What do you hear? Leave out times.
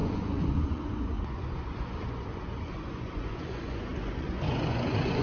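City street traffic: steady road noise and vehicle engines running.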